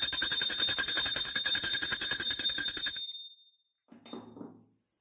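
Puja bell rung rapidly and continuously, its fast strikes blending into a steady ring that stops suddenly about two and a half seconds in.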